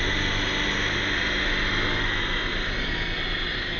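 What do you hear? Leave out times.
GT Model QS8006 remote-control helicopter running, its electric motors giving a steady high whine over the whir of its spinning coaxial rotors.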